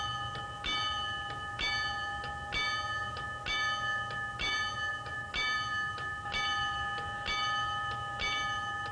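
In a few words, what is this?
bell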